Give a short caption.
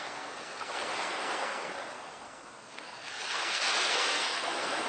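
Black Sea surf.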